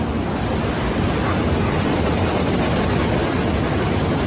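Steady rushing of ocean surf mixed with wind, heaviest in the low rumble and without any change.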